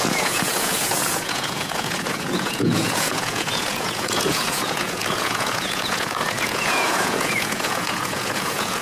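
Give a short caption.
Rain pattering steadily on a tent.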